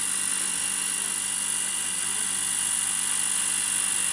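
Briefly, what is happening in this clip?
Large scale RC model helicopter in a low hover: steady rotor noise with a high, even whine from the drive, the pitch holding constant throughout.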